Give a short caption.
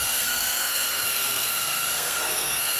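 A DeWalt electric buffer with a wool pad, polishing compound into car paint. It starts suddenly and runs as a high, steady whine.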